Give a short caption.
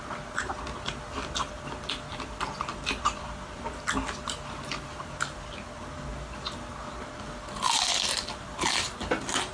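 Close-miked chewing of crispy deep-fried chicharon bulaklak (pork intestine), many sharp crunches in a row.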